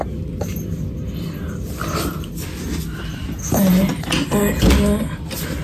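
Handling noise from a phone held in the hand while she moves: a steady low rubbing rumble, a brief murmur of voice near the middle, and one sharp knock about five seconds in.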